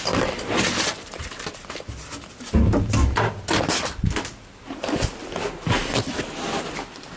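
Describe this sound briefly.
Handling and rummaging through junk on shelves: scattered rustles, light knocks and clicks.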